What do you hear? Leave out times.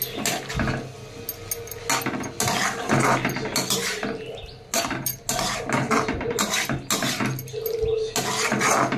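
Metal spatula scraping and clicking against a metal kadai as a thick masala with vegetables is stirred and fried.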